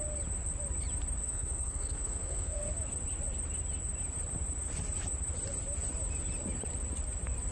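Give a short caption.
Insects trilling steadily in one unbroken high-pitched note.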